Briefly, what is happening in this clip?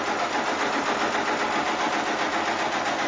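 Hightex 733PLC CNC pattern sewing machine running continuously, stitching through lifting-sling webbing held in a template that moves under the needle, with a fast, even stitching rhythm.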